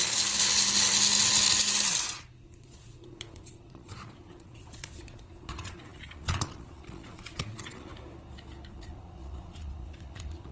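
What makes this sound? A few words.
electric screwdriver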